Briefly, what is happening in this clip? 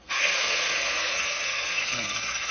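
Crown electric chainsaw switched on and running free, not cutting.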